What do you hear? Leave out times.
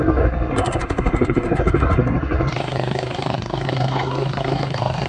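Motorcycle engine of a sidecar tricycle running steadily under way, heard from inside the sidecar.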